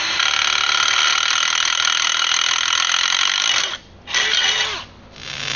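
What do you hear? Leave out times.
Cordless impact driver running a bolt in while mounting an alternator bracket.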